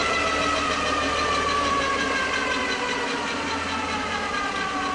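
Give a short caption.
Large DC motor, rated for 220 volts DC but fed from a 24-volt battery, running unloaded with a whine that falls slowly and steadily in pitch and fades as the motor slows down.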